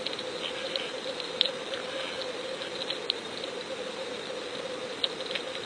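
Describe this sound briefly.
Underwater sound from a submerged fishing camera: a steady hiss and a low hum, with irregular sharp clicks and crackles scattered throughout.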